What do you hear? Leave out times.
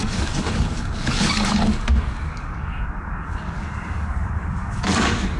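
Crinkled kraft-paper packing rustling and crackling as handfuls are pulled out of a cardboard box, in several bursts.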